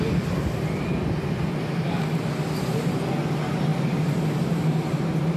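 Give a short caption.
DART light rail train standing at the platform, its equipment giving a steady hum.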